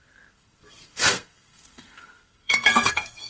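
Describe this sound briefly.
Steel pry bar clinking and scraping against the crankshaft and connecting rods of a 235 Chevy straight-six, prying at a piston seized in its bore.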